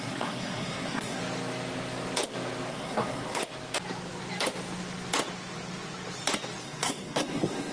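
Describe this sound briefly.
Pneumatic nail gun firing into pine deck boards.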